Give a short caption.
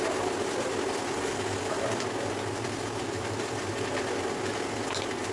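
Induction cooktop running at its 1300 W setting with an empty pan on it: a steady hum from its cooling fan and coil.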